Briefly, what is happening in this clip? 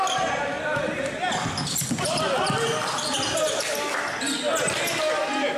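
Basketball being dribbled on a hardwood gym floor, with the bounces mixed into indistinct shouting and chatter of players and onlookers in a large gym.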